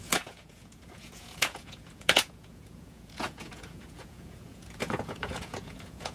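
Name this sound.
card pack wrapper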